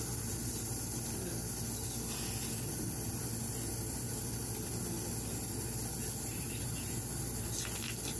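Steady hiss with a low hum underneath while glittery slime is stretched; near the end a few short clicks and pops as the slime is squeezed in the hands.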